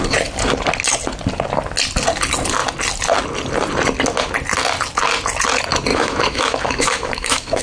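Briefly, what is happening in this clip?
Close-miked chewing of crispy honey-glazed fried chicken: a steady run of crunching and crackling from the coating, bite after bite.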